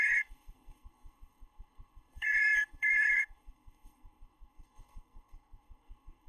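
Outgoing ringing tone of a web-browser voice call, waiting to be answered: two double rings about three seconds apart, each a pair of short high beeps.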